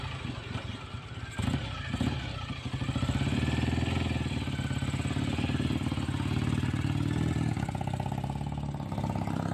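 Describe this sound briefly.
BSA A65L parallel-twin motorcycle engine running with a fast, pulsing beat and throttle blips.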